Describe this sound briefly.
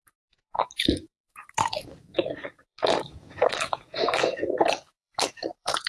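Close-miked eating sounds: a person chewing mouthfuls of chicken curry, with many short, irregular wet smacks and clicks.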